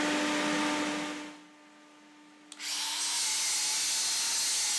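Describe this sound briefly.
Cordless angle grinder with a flap disc dressing welded 316 stainless steel sheet, running in three spells with two short breaks.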